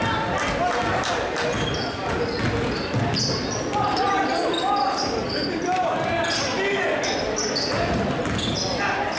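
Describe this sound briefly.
Basketball being dribbled and players' shoes on the hardwood court of a gym during a game. Voices of players and spectators echo through the large hall, with many short, sharp high chirps scattered throughout.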